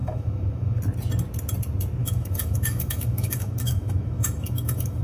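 A metal utensil stirring dressing in a glass Pyrex measuring cup, with quick, irregular clinks against the glass starting about half a second in.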